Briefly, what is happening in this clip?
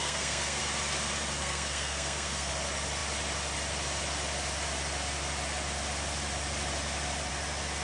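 Large sawmill bandsaw running and cutting through a big trembesi (rain tree) slab: a steady low machine hum under a continuous even hiss from the blade in the wood.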